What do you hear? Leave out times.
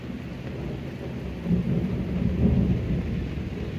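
Steady rain falling on wet pavement.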